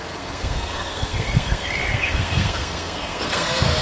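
Wind buffeting and a few bird chirps, then about three and a half seconds in the level-crossing barrier drives start with a sudden steady whine as the red-and-white barrier arms begin to lower.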